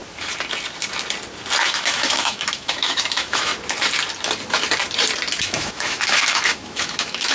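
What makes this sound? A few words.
aluminium foil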